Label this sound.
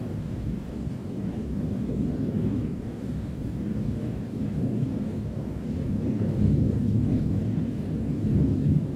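thunder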